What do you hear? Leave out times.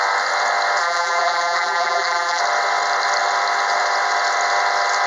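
Aquarium pumps running and water circulating in the tank.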